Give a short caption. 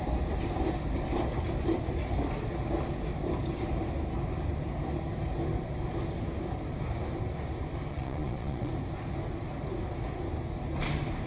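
Steady low mechanical rumble, with a few faint ticks above it.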